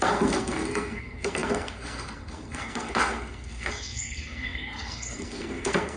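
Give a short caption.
A cat tussling with a fabric wand toy against a cardboard scratcher and the floor: irregular soft thumps, scuffs and rustles.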